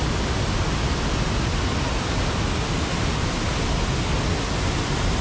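Curug Omas waterfall, a tiered fall on the Ci Gulung river, running heavy after rain: a loud, steady rush of falling water that does not let up.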